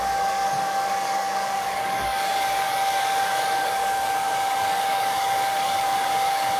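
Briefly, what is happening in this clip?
Handheld hair dryer blowing steadily.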